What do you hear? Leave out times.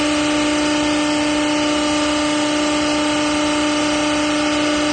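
Hydraulic pump motor of a vertical used-clothes baler running with a steady hum.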